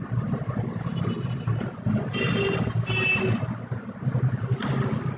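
Steady low background rumble, with a brief faint pitched sound around the middle and a few sharp clicks near the end, likely keystrokes as a search is typed into a computer keyboard.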